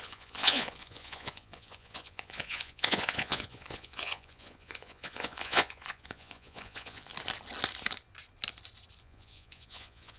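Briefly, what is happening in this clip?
Foil wrapper of a 2020-21 Panini Prizm Premier League trading-card pack being torn open and crinkled by hand.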